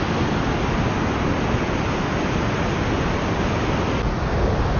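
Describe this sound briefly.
Loud, steady rush of a waterfall's whitewater mixed with wind on the microphone.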